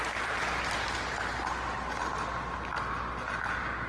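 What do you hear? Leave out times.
Audience applause and cheering in a large arena, dying away steadily.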